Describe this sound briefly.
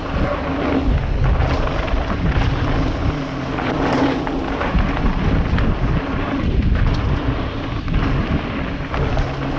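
Mountain bike ridden fast down a rough dirt trail, heard from a helmet-mounted camera: wind rushing over the microphone, tyres on dirt, and the bike rattling and knocking over bumps.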